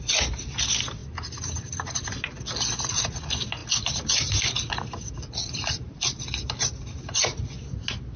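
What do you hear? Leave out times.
Paper torn by hand into small slips and handled: a faint, irregular run of short rips and crinkles.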